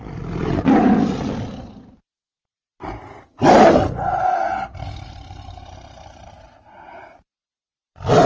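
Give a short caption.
Lions roaring and growling.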